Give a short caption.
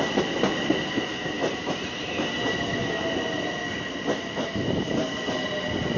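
Metro-North electric commuter train pulling into the station.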